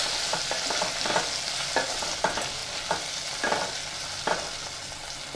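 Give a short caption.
Drumstick pieces, okra and onion sizzling in oil in a stainless steel pot, stirred with a wooden spatula that scrapes and knocks against the pot about a dozen times.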